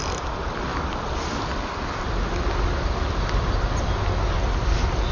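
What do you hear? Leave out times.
Steady rush of a flowing river with a low wind rumble on the microphone.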